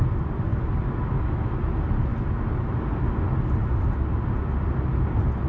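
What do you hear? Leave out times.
Steady road noise inside a Honda Accord's cabin at highway speed: a low, even rumble of tyres and engine.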